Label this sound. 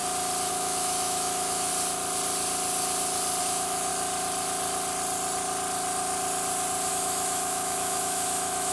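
airbrush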